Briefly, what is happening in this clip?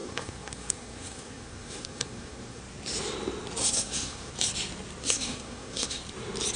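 Wooden parts of a bamboo dragonfly toy being handled: a few sharp clicks of wood on wood.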